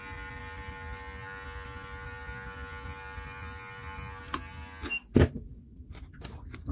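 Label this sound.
hair clippers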